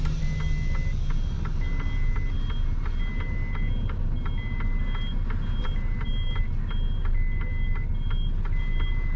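Tractor-trailer reversing alarm beeping in a steady repeating pattern over the low, steady running of the truck's diesel engine, heard from inside the cab.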